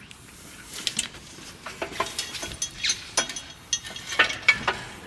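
Scattered metallic clicks and clanks as the BMW E46's freed rear subframe is lowered down from under the car, irregular knocks starting about a second in.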